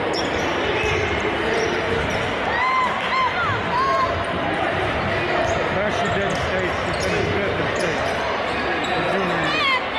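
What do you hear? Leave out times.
Basketball dribbled on a hardwood gym floor during live play, with sneakers squeaking a few times on the court, over steady chatter from players and spectators in the hall.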